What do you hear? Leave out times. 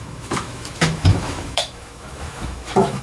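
A run of short knocks and clunks from shoes on the entryway floor and an apartment front door being pulled open.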